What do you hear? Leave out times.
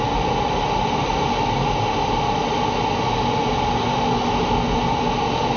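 T-45 Goshawk jet trainer in low-level flight: the steady drone of its Rolls-Royce Adour turbofan and rushing air, with a constant mid-pitched hum running through it.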